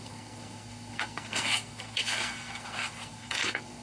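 Pages of a hardcover picture book being turned: a few short, sharp paper rustles and flaps over a couple of seconds, over a low steady hum.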